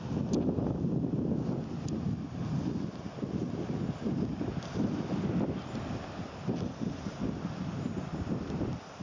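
Wind buffeting the camera's microphone: a gusty low rumble that rises and falls unevenly.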